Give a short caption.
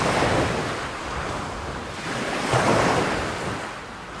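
Small waves breaking and washing up a sandy beach.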